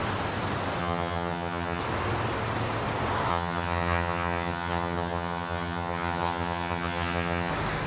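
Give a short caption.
Rushing wind and road noise from riding in a moving vehicle at freeway speed, with a low engine hum underneath.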